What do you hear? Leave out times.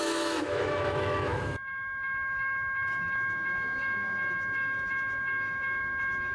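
Steam whistle of Milwaukee Road 261, a 4-8-4 steam locomotive.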